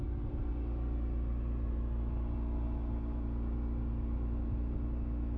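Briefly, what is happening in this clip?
Motor of a homebuilt 19-foot Pacific Power Dory running at a steady speed as the boat cruises along a river, a constant even engine drone.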